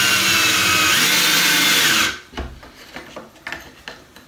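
Cordless drill driving a screw into a wood board, its motor whine rising in pitch about a second in and stopping abruptly just over two seconds in. A few light clicks and taps follow.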